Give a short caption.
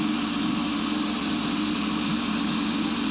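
Monarch 10EE lathe running steadily.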